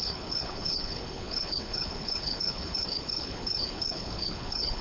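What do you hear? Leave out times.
Crickets chirping faintly.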